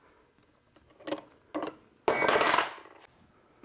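Steel gearbox parts handled on a metal workbench: two light clinks, then a louder metallic clang that rings on for most of a second, and a few small clicks near the end.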